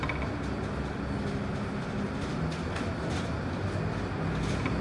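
Steady diesel engine hum, road noise and interior rattles inside a Scania K230UB ('Kurb') Euro 4 single-deck bus under way.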